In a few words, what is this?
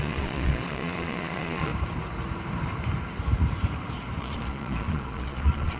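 machine hum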